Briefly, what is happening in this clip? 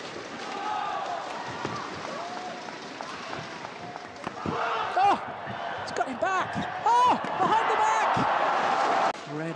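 Indoor badminton doubles rally: crowd cheering and shouting that swells and falls between points.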